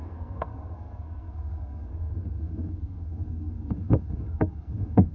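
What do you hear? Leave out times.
Knocks and taps on a barn owl nest box, heard from inside it.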